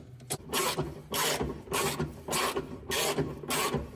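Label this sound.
hand tool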